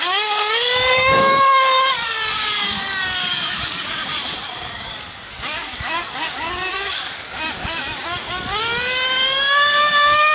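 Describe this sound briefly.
Two-stroke nitro glow engine of a Mugen RC truggy revved hard in two runs.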